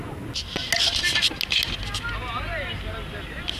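A handful of sharp knocks and clatters in quick succession about half a second in, over a low rumble, with faint voices after them.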